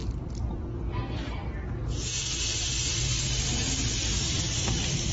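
A hiss starts suddenly about one and a half seconds in and slowly fades.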